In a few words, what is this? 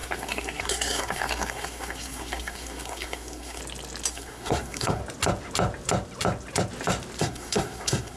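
sizzling sauce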